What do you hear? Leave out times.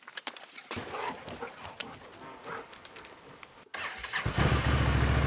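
Scattered knocks and clicks as a portable power station is handled on an ATV's front rack.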